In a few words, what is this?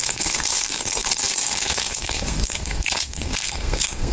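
packaging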